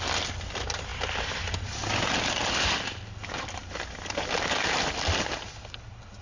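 Plastic grocery bags and snack packets rustling and crinkling as groceries are loaded into a car's cargo area, with two knocks of items set down, about three and five seconds in, the second the louder. A low steady rumble runs underneath.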